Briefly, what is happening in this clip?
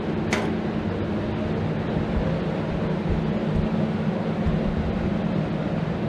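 Paint-booth fans hum steadily.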